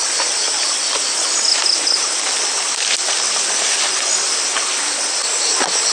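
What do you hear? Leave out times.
Insects chirring steadily in a high, even drone.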